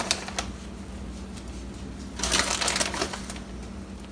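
Plastic bag of shredded cheese crinkling and rustling in the hand as cheese is shaken out onto an omelette in a skillet: crackly clicks at the start, then a second burst of rustling a little past halfway. A faint steady hum underneath.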